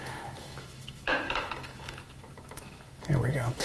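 A single sharp click of a small hard object being handled, about a second in, over a faint steady hum; a brief low murmur of voice comes near the end.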